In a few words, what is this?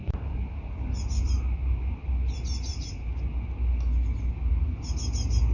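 bird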